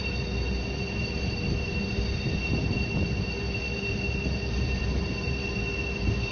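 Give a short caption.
Rhaetian Railway Bernina Express train rounding a tight curve.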